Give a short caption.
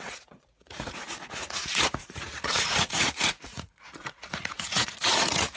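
Corrugated cardboard shipping wrapper being torn open by hand in a series of loud rips with crinkling.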